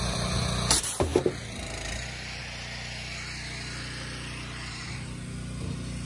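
Pressure washer's gas engine running steadily, with a sharp knock and a few short bumps of handling noise a little over half a second in.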